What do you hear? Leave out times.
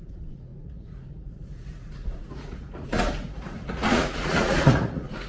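Cardboard shipping box being torn open by hand: a run of loud, irregular ripping, scraping and knocking noises.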